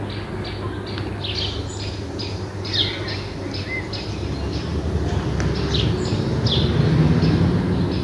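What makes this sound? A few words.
songbird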